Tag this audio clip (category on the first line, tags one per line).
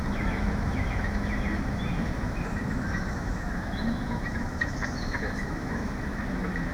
Soundscapes > Nature
phenological-recording
weather-data
sound-installation
nature
field-recording
data-to-sound
raspberry-pi
alice-holt-forest
Dendrophone
natural-soundscape
soundscape
modified-soundscape
artistic-intervention